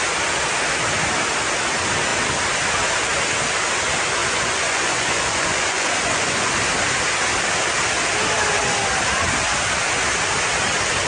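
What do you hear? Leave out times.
Water cascading down the tall grooved walls of the Hines Waterwall fountain and splashing onto its textured base: a steady, even rushing.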